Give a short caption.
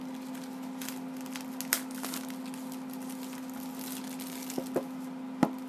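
Clear plastic shrink wrap on an iPhone 6 box being torn along its pull strip and peeled off.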